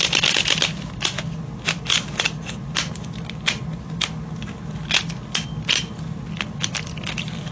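Plastic clicks of a Pyraminx puzzle being twisted by hand: a quick run of clicks in the first second, then single clicks every half second or so.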